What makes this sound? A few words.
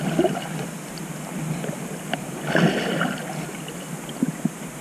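water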